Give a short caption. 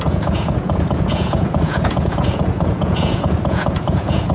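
Vintage stationary engine running.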